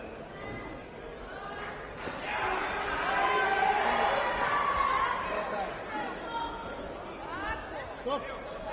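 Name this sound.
crowd chatter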